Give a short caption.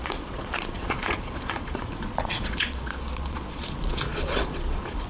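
Close-miked eating of grilled meat bitten off a skewer: irregular wet clicks and smacks of biting and chewing, with a few sharper clicks.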